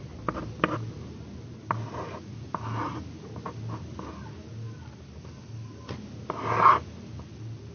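Hand drawing on a sheet of paper laid on a table: faint scratching strokes and light ticks of the tip on the paper, with a louder, longer rub about six and a half seconds in.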